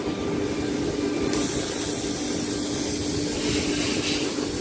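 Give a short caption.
Holztek PRO-R4F CNC nesting machine running: a loud, steady machine hum under a strong airy hiss.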